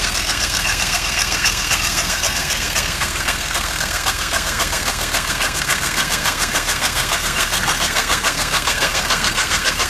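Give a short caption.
Tractor-driven toka (chaff cutter) chopping dry fodder stalks: a fast, even chopping from the cutter's flywheel blades over the tractor's engine running steadily under load.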